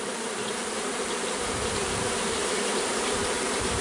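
A large honey bee colony buzzing around and over an open hive box: a dense, steady hum from thousands of bees stirred up by a cutout and being hived into a new box.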